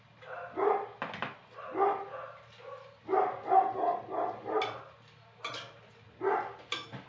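Dogs barking repeatedly in short, irregular runs, set off by someone being there.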